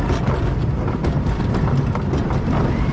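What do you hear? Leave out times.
Wooden roller coaster train running at speed over its wooden track, a loud, steady rumble and rattle of the wheels and cars, heard from the front row of the train.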